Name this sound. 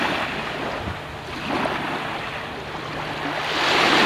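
sea waves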